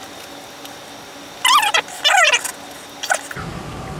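Two short bursts of high-pitched, squeaky, chipmunk-like voices around the middle, with a brief third a little later, over faint room tone. The raised pitch and missing low end fit speech in sped-up footage.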